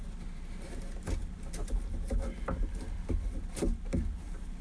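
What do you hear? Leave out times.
Cardboard shipping box being handled and opened by hand: a string of short knocks and scrapes of cardboard.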